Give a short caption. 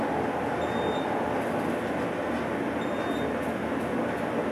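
Innovation traction elevator car riding upward.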